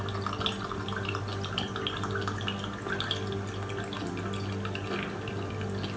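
Red wine poured from a decanter into a wine glass: a faint trickle with small splashes of liquid, over a low steady hum.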